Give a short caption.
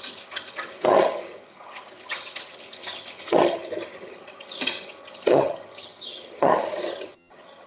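Carving knife slicing through a grilled goat leg and knocking against a wooden cutting board: four sharp knocks with lighter scraping and cutting between them.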